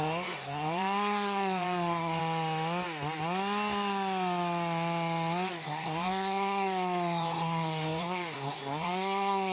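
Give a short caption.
Stihl MS 382 chainsaw, a 72 cc two-stroke, running at full throttle while ripping a wooden plank lengthwise along the grain.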